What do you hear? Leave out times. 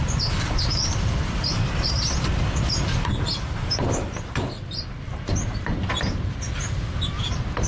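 Cleaver chopping roast pork leg on a thick round wooden chopping block.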